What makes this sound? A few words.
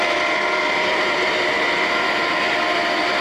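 lathe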